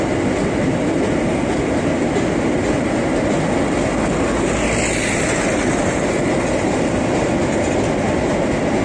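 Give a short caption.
Freight train of loaded car-carrier wagons rolling steadily across a high viaduct: a continuous rumble with some clickety-clack of the wheels.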